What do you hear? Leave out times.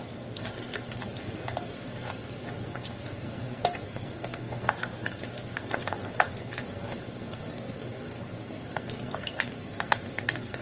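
Hot vegetable oil sizzling and bubbling steadily as panko-breaded shrimp deep-fry in a saucepan.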